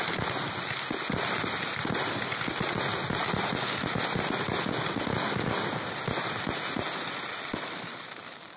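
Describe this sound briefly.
Aerial firework shells bursting.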